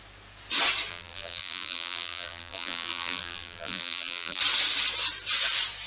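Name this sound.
plastic bag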